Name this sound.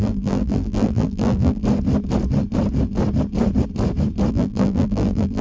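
mic scratching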